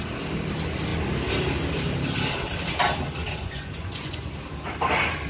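Metal tower truss sections knocking and clanking against each other as they are handled and shifted, with a few separate clanks and the loudest one near the end.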